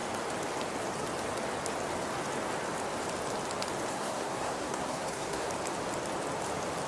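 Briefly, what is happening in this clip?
Ambient winter-storm soundscape: a steady rain-like hiss with scattered faint ticks.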